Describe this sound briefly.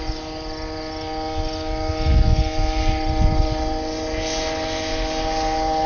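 Radio-controlled model powered hang glider's engine and propeller droning steadily overhead.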